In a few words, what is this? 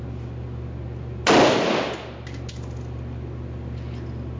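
rifle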